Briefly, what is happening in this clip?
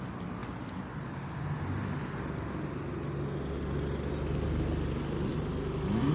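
Single-deck diesel service bus drawing up to the stop and idling, its engine a steady low hum.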